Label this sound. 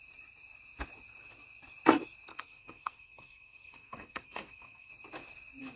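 hand tool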